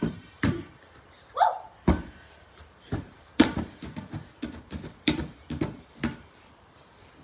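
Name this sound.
ball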